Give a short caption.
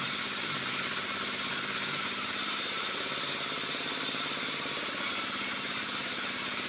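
Engine-driven sawmill bandsaw cutting lengthwise through a log.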